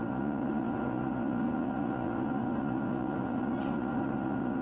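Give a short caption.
The Rolls-Royce RB211 turbofan engines of a Boeing 767-336ER in flight, heard from inside the cabin as a loud, steady drone with several steady hums in it. A few faint ticks come through here and there.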